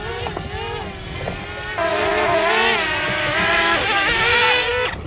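Small folding DJI quadcopter's propellers whining as it hovers down to be caught by hand, the pitch wavering up and down and getting louder about two seconds in as it comes close. The whine cuts off suddenly near the end when the motors stop after the catch.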